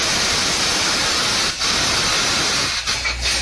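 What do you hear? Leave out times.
Borewell drilling rig at work.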